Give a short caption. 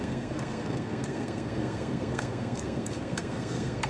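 Steady low room hum with faint, scattered ticks and scratches of a fine metal-tipped applicator pen drawing on glass.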